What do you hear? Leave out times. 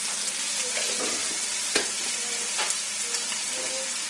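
Shredded vegetables sizzling in a hot nonstick wok as a wooden spatula stirs and scrapes them. A few sharp knocks of the spatula on the pan stand out.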